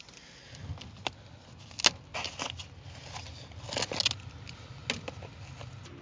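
Hands working on outdoor water pipes: scattered clicks, scrapes and crackly rustles of pipe insulation and heat tape being handled, with louder rustles about two and four seconds in, over a low steady hum.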